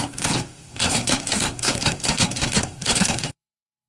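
Typewriter typing: a rapid run of keystrokes with a brief pause about half a second in, cutting off suddenly about three and a half seconds in.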